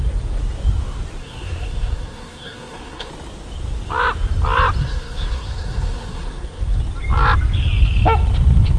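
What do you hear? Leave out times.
Trumpeter swans calling: short, horn-like honks, about a dozen spread through the stretch, some in quick pairs. Faint high chirps sound now and then, and a low rumble comes and goes underneath.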